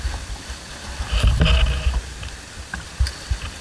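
Choppy seawater slapping and sloshing against a kayak's hull, in uneven surges, with one louder slap about one and a half seconds in.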